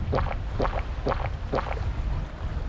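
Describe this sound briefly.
Wind rumbling on the microphone over shallow sea water.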